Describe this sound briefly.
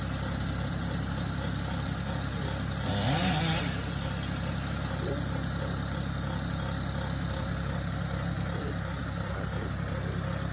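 Heavy equipment engine running steadily at idle.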